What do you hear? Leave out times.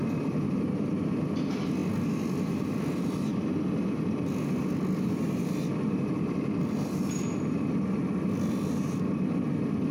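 Pegaso shoe roughing machine running: its motor and spinning abrasive wheel make a steady low drone, with a higher hiss that comes and goes as shoe pieces are pressed against the wheel.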